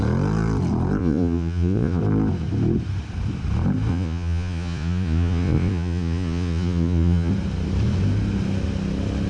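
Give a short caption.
ATV engine revving up and down again and again under heavy load as the quad churns through deep mud, its tyres spraying mud and water.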